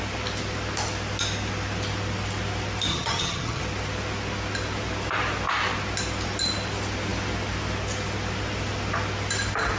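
Chopsticks and a spoon clicking and clinking against porcelain rice bowls while eating, a few scattered clinks with the loudest about five and a half seconds in, over a steady low hum.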